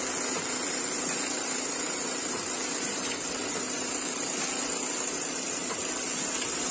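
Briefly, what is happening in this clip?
Plastic bag-making machine running: a steady mechanical hum with a constant high whine as its rollers and shafts turn the plastic sheet through.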